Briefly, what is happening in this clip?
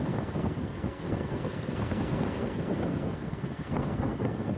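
Wind rushing over the microphone of a phone carried on a moving Honda Scoopy scooter: a loud, dense, low rumble that rises and dips, with the scooter's running and road noise underneath.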